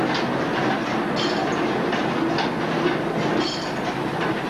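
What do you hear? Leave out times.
Belt-driven mill machinery and overhead line shafting running, a steady clattering rumble.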